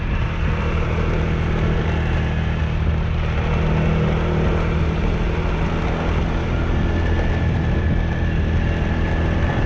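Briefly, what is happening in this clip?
Small motorbike engine running steadily while riding along a street, with road and wind noise.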